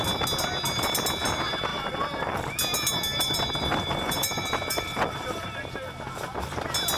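Steel junior roller coaster train running along its track: a continuous loud rumble and rattle of wheels on the rails. Riders' voices are heard over it.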